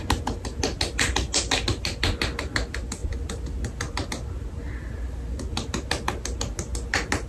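Fingertips patting cream into the skin of the face, a fast run of light slapping taps, about five or six a second, stopping for about a second midway and then starting again.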